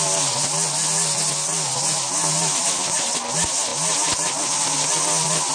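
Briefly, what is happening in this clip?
Petrol string trimmer running at high speed, its nylon line cutting through overgrown grass and weeds. The engine note is steady and wavers slightly in pitch.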